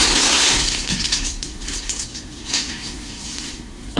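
Plastic packaging crinkling as it is pulled open, loudest in the first second, then fainter rustling as the canvas apron is lifted out. A single sharp knock near the end.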